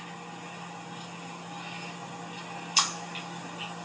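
A steady low electrical or mechanical hum over a faint even hiss, with a single short click about three seconds in.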